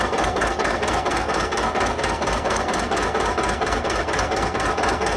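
Engine idling steadily with an even, rapid beat of about seven pulses a second.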